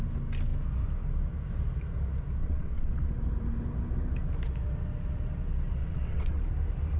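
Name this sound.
truck engine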